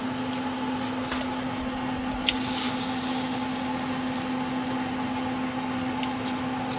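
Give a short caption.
Panasonic induction cooktop with its built-in grill running, giving a steady electrical hum.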